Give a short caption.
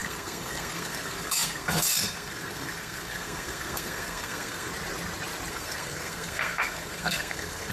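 A spoon stirring a pot of simmering braised-oxtail gravy, with scattered clinks and scrapes against the pot.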